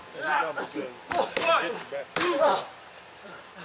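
Two sharp smacks from the wrestling action, under a second apart, the first the louder, amid men's voices.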